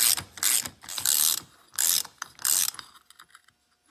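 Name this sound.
ratchet wrench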